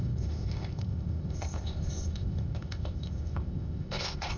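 A dog tearing apart a soccer ball with its teeth: scattered scratchy rips and small clicks, with a louder cluster near the end.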